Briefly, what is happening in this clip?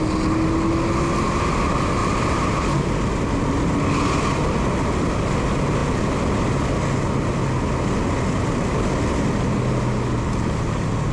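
Subaru WRX STI's turbocharged flat-four engine heard from inside the cabin at speed, over steady road and wind noise.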